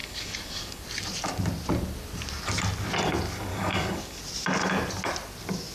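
Ratcheting box-end wrench turning a bolt out of a vise-held part: irregular clicks and metal scraping, with one sharper clack a little before the end.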